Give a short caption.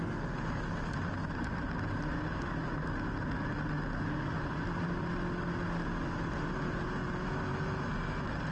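Racing engine running hard over a loud, steady rush of noise.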